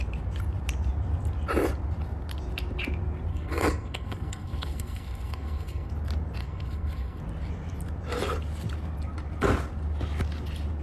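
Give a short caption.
Close-miked eating sounds of beef bone marrow: soft chewing and mouth noises, broken by scattered short, sharp clicks of a metal spoon against the bone and plate.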